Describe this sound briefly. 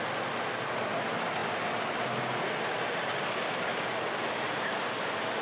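Classic cars driving slowly past with a faint low engine hum, under a steady hiss of outdoor noise.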